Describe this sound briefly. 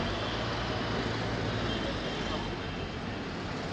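City street traffic heard from inside a moving car: engine and road noise with car horns tooting.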